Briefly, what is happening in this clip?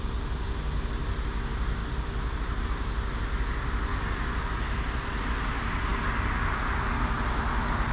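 Highway traffic.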